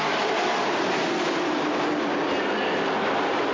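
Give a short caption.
A pack of dirt-track race trucks running laps, their engines a loud, steady din whose pitch rises and falls as they circle the oval.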